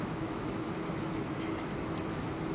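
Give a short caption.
Steady cabin noise of a Boeing 737-500 taxiing, its CFM56 engines running at taxi power with a steady hum tone.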